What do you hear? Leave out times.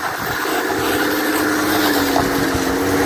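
Jeep Wrangler Rubicon's engine working under load as it climbs a sandstone rock slab.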